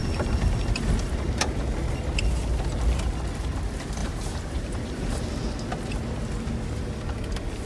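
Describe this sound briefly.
Steady low rumble of a car driving on a rough unpaved dirt road, heard from inside the cabin, with a few brief knocks and rattles from the bumps.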